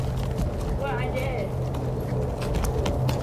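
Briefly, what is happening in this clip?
Wheelchair being pushed along a sidewalk with footsteps: irregular clicks and knocks over a steady low hum, with faint voices now and then.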